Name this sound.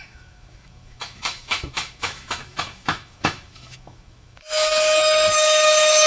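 rotary tool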